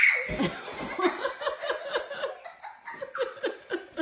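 Laughter in quick repeated bursts, starting with a sudden loud outburst. A low thud about half a second in is a child falling onto a padded balance beam and mat.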